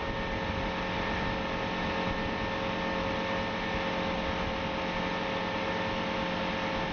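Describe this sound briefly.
Motorboat engine running steadily under way, with wind and water rushing past.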